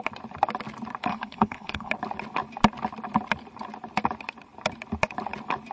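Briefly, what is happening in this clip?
Raindrops striking a hard surface in many quick, irregular taps.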